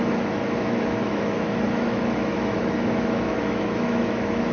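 Steady background hiss with a faint low hum, picked up by a phone microphone; no distinct event.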